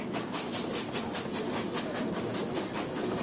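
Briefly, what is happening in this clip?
Narrow-gauge steam locomotive and its train running, heard from a car close behind the engine: a steady rolling noise of wheels on rail with a quick, regular beat running through it.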